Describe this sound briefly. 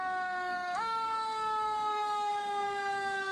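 Fire truck sirens across several short clips: first a slow, rising wail.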